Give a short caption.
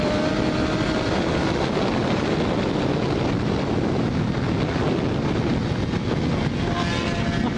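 BMW HP4's inline-four engine on board at track speed, its pitch climbing again and again as it pulls through the gears and dropping at each shift, under a heavy rush of wind and road noise.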